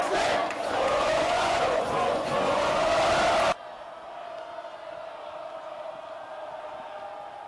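A high-school football student section yelling and cheering loudly. It cuts off abruptly about three and a half seconds in, leaving a much quieter stadium background.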